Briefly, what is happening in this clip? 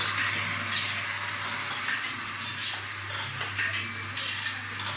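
Automatic counting and packing machine running: its vibratory bowl feeder hums steadily while small hard pieces rattle and clink in the stainless steel bowl. Regular sharp clacks come from the machine throughout.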